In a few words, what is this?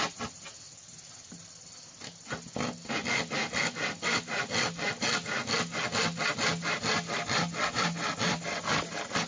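hand saw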